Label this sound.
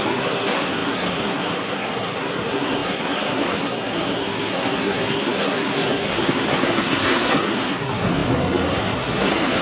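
sea waves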